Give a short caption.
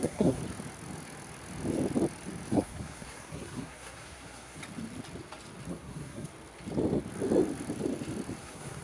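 Bicycle ride along a paved road.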